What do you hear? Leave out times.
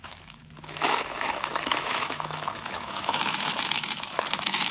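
Plastic bag of hard wax beads crinkling.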